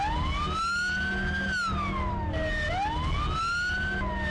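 Ambulance siren wailing loudly. Its pitch climbs slowly for about a second and a half, then falls back, and the cycle repeats about twice, over a steady low drone.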